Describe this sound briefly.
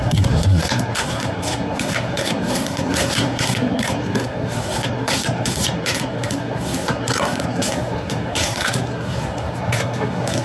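A deck of fortune-telling cards being handled and laid out, giving irregular light snaps and taps of card on card and table throughout, over a faint steady hum.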